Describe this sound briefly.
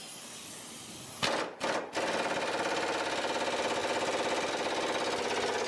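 Pneumatic impact wrench working a stubborn truck-bed bolt. A steady air hiss with a few clicks comes first.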